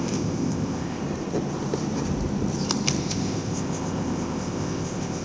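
Pen writing on paper: faint scratching strokes, with a few small ticks about two and a half seconds in.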